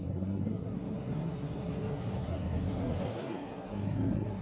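A vehicle engine running and accelerating, its note changing about three and a half seconds in.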